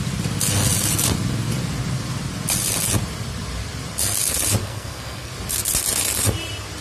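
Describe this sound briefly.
Arc welding on an electric motor rotor's shaft.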